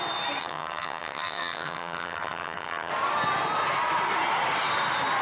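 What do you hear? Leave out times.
Busy volleyball tournament hall: many overlapping voices, volleyballs being hit and bouncing on the courts, and sneakers squeaking on the court floor, in a large hall.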